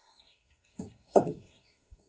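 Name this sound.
hammer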